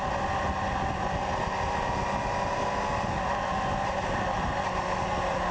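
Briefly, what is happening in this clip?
Kawasaki Zephyr's air-cooled inline-four engine running at road speed under a heavy rushing noise.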